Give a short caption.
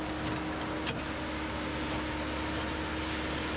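Caterpillar 312 excavator's diesel engine running at a steady speed, a constant droning hum that does not rise or fall.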